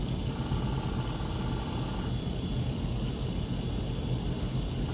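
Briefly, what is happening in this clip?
Medit i500 intraoral scanner's capture sound running steadily, like an old movie projector running. It signals that the scanner is capturing the data and stitching it properly.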